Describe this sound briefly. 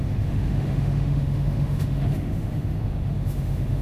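Scania K230UB bus's five-cylinder diesel engine and ZF automatic drivetrain heard from inside the saloon while the bus drives along, a steady low rumble. A few faint clicks from the bodywork.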